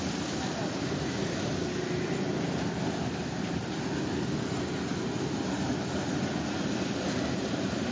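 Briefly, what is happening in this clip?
Covered freight wagons rolling past on the track with a steady rumble.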